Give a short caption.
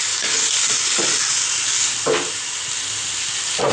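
Raw chicken and tomato pieces being stirred with a spoon in a karahi over a high flame: a steady sizzle with irregular scrapes of the spoon against the pan.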